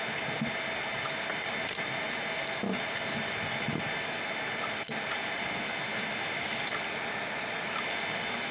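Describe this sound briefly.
Metal lathe drilling into a mild steel block with a twist drill held in a chuck on the spindle.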